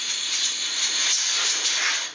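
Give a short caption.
Compressed-air blow gun blasting chips off a milled part in a mill vise.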